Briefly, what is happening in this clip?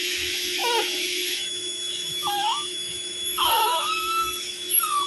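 Dachshund puppy giving a series of high, wavering whining howls, about five.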